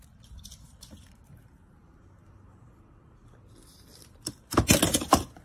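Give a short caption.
Plastic toy vehicles being handled and knocked against a hard surface and each other.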